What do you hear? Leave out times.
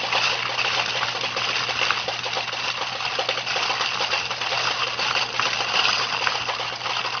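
Homemade side-loader pachinko ball lifter running, its steel pachinko balls clattering through the wooden feeder in a dense stream of rapid clicks over a steady low hum.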